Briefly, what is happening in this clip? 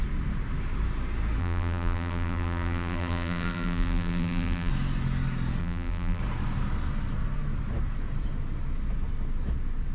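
Car driving on a city street: a steady low rumble of engine and road noise.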